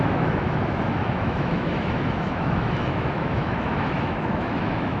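Boeing 747-400's four Rolls-Royce RB211 turbofan engines running steadily as the jet rolls along the runway, heard from a distance as an even jet rumble.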